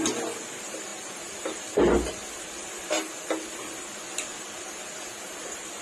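Gujiyas deep-frying in hot oil in a steel kadhai: a faint steady sizzle with scattered sharp pops and clicks, and one louder knock about two seconds in.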